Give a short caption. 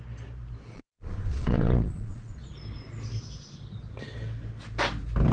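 A few short knocks and handling noises as an assembled steel differential with its crown wheel is set down and picked up on a workbench, over a steady low hum.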